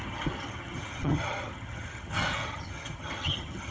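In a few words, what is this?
kettlebell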